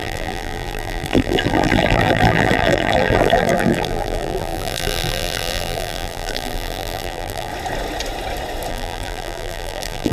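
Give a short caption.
Scuba diver's exhaled breath bubbling out of the regulator underwater.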